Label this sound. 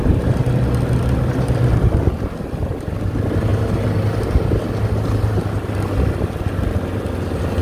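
snowmobile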